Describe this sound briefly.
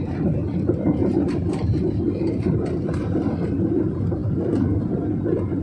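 Steady cabin rumble of an Airbus A320-family jet taxiing at low engine power, heard inside the cabin beside the wing.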